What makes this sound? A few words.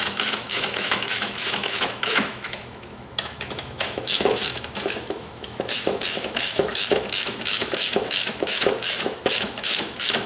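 ratchet wrench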